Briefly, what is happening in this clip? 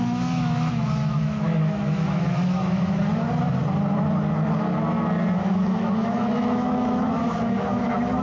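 Engines of several folkrace cars racing together, their notes repeatedly rising and falling as the drivers rev and change gear.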